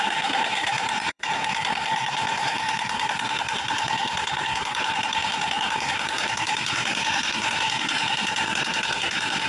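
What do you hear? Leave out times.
Hydraulic breaker hammer on a Caterpillar excavator pounding boulders in rapid, steady strokes over the excavator's diesel engine.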